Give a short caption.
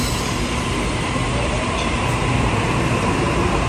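Double-deck electric passenger train pulling out of the platform.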